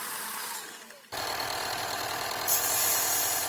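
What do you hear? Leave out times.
A few faint handling clicks.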